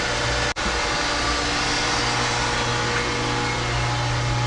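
Koi pond filter equipment running: a steady motor hum under a broad rush of moving water, with a split-second gap in the sound just under a second in.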